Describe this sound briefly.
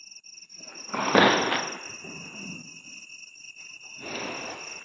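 Firecrackers going off one after another.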